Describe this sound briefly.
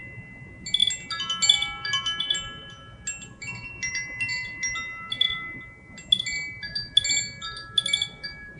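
Two small handheld wind chimes rocked gently by hand, giving a continuous random tinkling of clear, high ringing notes that overlap and sustain.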